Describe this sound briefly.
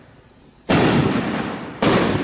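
Consumer 1.75-inch double-break artillery shells (Sunwing 'Invasion Begins') fired one after another.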